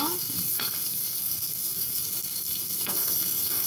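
Julienned carrots sizzling in oil in a nonstick wok, a steady high hiss. A few sharp clicks sound over it, about a second in and again near three seconds.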